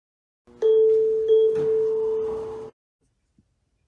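A bell-like chime tone struck twice, about two-thirds of a second apart, at the same pitch. It rings on and fades, then cuts off suddenly.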